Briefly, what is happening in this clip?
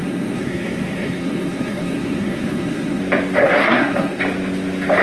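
Scattered knocks and clatters of things being handled and moved about the room, over a steady low hum.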